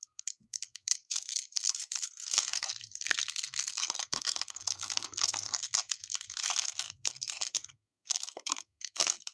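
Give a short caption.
Clear cellophane wrapping being cut with scissors and peeled off a stack of trading cards.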